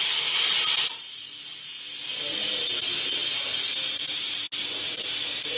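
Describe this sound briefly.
Steam hissing out of a Pigeon pressure cooker that is spitting water from the top of its lid, a sign of a leak at the lid.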